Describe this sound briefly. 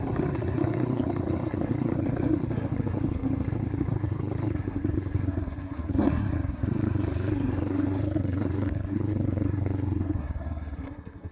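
Crossfire HJ250 dirt bike engine running steadily under way.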